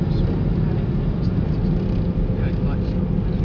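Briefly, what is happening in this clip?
Steady flight-deck noise of a Bombardier Challenger 605 on final approach: a constant low rush of airflow and engine noise, with a faint steady hum above it.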